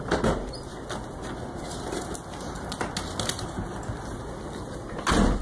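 Scattered knocks and thumps of household handling, with the loudest, heaviest thud about five and a half seconds in.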